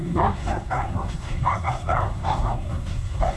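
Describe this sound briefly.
Short, repeated animal calls that keep up through the whole stretch, with scattered clicks.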